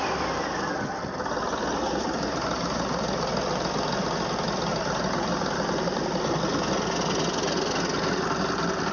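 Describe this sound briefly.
Caterpillar 3306 DITA turbocharged inline-six diesel running with a steady clatter.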